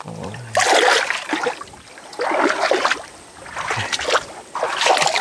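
Splashing in shallow muddy water as a person wades and moves about: four or five separate splashy bursts about a second apart.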